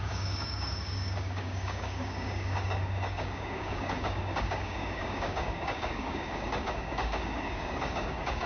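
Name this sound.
freight train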